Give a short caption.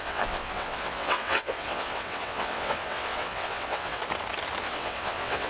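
Kitchen knife cutting garlic on a bamboo cutting board: a few scattered taps.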